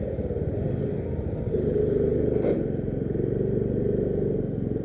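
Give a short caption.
Motor scooter ridden along a street.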